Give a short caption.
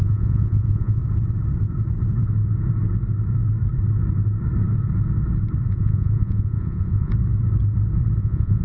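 Steady, loud rumble of wind and road noise on a handlebar-mounted camera on a road bike riding at speed on tarmac, with tyre hum.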